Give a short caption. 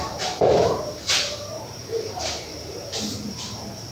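Bare forearms and shins striking a rope-wrapped wooden post in kung fu conditioning training.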